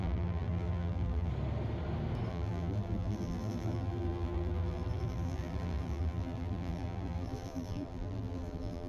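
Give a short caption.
Onboard sound of a Scania OmniCity CN94UB single-deck bus under way: its diesel engine and transmission run with a steady low rumble, their pitch rising several times as the bus accelerates.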